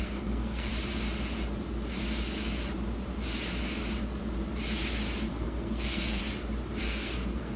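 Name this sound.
straw blowing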